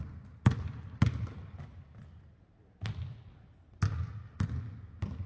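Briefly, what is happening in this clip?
Basketball dribbled hard on a hardwood gym floor.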